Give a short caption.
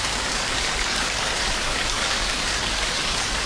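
Steady rain: an even, unbroken hiss of falling rain with scattered faint drop ticks.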